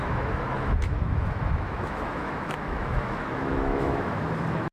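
Car engine noise and low rumble from cars around a car meet. A short pitched engine note comes near the end, then the sound cuts out abruptly.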